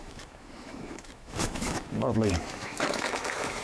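A paper seed packet crinkling as it is handled and opened, with a run of small crackles in the second half. A man's voice gives a short murmur about two seconds in.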